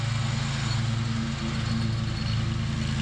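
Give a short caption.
Scag zero-turn mower engine running steadily while mowing, with a constant low hum.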